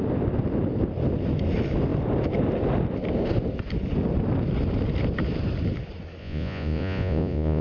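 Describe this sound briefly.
Wind buffeting a chest-mounted GoPro HD Hero as a skier runs downhill, mixed with the run of skis over packed snow, heard as a steady, rough low rumble.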